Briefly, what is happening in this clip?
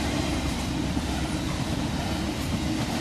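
Freight train cars rolling steadily past, a loud continuous rumble of steel wheels on rail with repeated clicks as the wheels cross rail joints.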